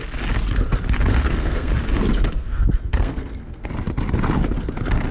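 2023 Norco Fluid full-suspension mountain bike on Maxxis Assegai tyres riding down a rocky dirt trail: tyres crunching over dirt and stones and the bike clattering over bumps, under a heavy rumble of wind on the camera microphone.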